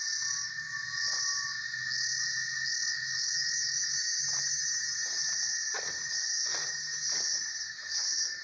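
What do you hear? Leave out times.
Forest insects calling.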